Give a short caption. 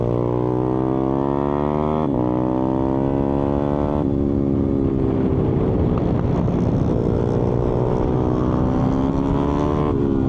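Pitbike supermoto's single-cylinder engine heard from on the bike at racing pace: the revs climb again and again, drop sharply on each gear change or throttle lift, and fall away into corners.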